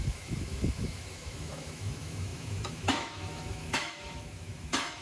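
Three sharp metallic clanks about a second apart in the second half, over a steady hiss of workshop noise, as a heavy steel tube is handled in a saw vise.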